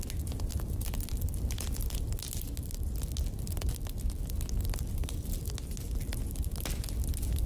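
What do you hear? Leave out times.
Wood fire burning in a fireplace.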